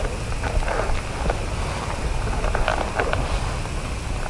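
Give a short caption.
A spinning reel being cranked to retrieve a lure.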